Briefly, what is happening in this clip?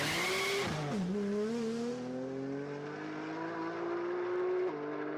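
A high-performance car launching hard.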